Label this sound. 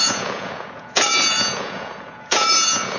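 revolver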